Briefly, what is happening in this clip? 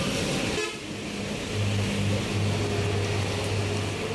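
Steady rain hiss mixed with road traffic: vehicles passing and horns tooting.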